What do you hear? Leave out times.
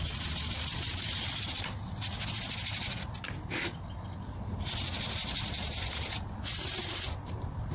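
Garden hose spray nozzle hissing in on-and-off bursts as water is sprayed onto whitewall tires.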